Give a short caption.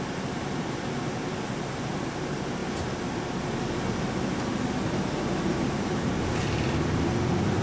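Route bus engine heard from inside the cabin, running steadily at idle.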